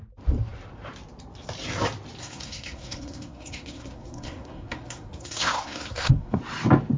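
Rustling and crackling of a rolled sheet of rubberised vinyl flooring being handled and unrolled on a plywood floor, in irregular sweeps with a few light knocks.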